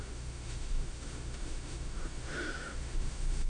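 A watercolor brush working paint into cold-press cotton paper, making a faint, soft scratching, with a low steady hum underneath.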